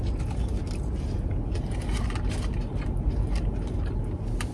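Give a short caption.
Steady low rumble inside a car cabin, with scattered small clicks and scrapes of food being handled and eaten from a paper tray.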